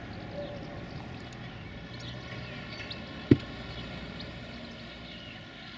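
Steady outdoor background with faint bird chirps, broken by a single sharp thump about three seconds in.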